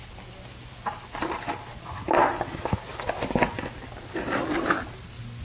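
Handling noise from a small cardboard knife box and a paper catalogue: light rustles and clicks, with one sharp knock about two seconds in and a short rustle of paper or card near the end.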